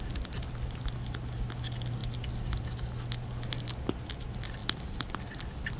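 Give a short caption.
Month-old kitten chewing dry kibble wetted with water from a small wooden dish: faint, irregular crunching and clicking, with a low steady hum underneath.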